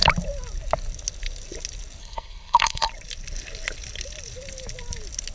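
Water gurgling and bubbling as heard by a camera held underwater, with two clusters of sharp knocks, one at the start and one about two and a half seconds in.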